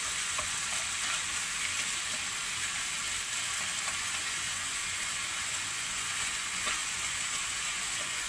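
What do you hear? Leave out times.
Minced beef frying in a pan: a steady sizzle, with a few light clicks of the spoon as it is stirred.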